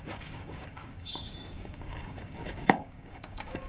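Cardboard box being opened by hand: light scraping and scratching as the packing tape along its seam is slit and picked at, with one sharp tap about two and a half seconds in.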